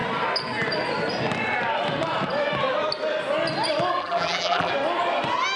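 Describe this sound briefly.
A basketball being dribbled on a hardwood gym floor amid the chatter of children and spectators.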